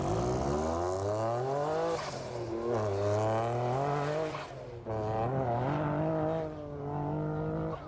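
Noble sports car's engine accelerating hard away. The revs climb steeply and drop back at each of about three upshifts, and the sound falls away sharply near the end as the car gets distant.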